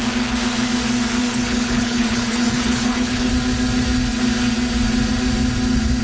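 A drone's electric motors and propellers humming steadily in flight, heard up close through the onboard camera, with a constant low hum, higher whine lines and rushing air noise.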